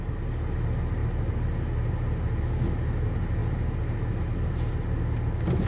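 Dump truck's diesel engine running steadily with a low hum while its hydraulic hoist tips the bed to dump a load of gravel. A short, louder knock comes about five and a half seconds in.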